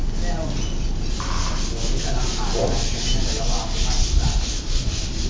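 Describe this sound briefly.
Rough scraping and rubbing of a stone tomb plaque and hands on wet cement mortar as the plaque is pressed and worked into place.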